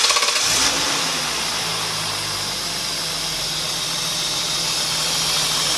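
BMW M52 inline-six engine just after catching on its first start following a VANOS rebuild with a rattle repair kit and new seals. It runs unevenly for about the first second, then settles into a steady idle.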